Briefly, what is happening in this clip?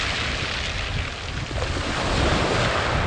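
Sea waves breaking on a shingle beach and washing up over the pebbles.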